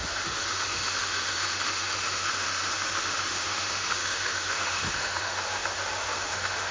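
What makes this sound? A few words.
car engine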